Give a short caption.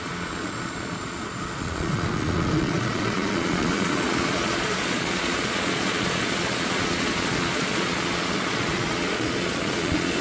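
KingTech K45G4+ model jet turbine running in an RC jet on a test stand: a loud, steady rush with a high whine.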